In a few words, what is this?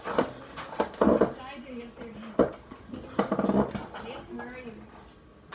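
voices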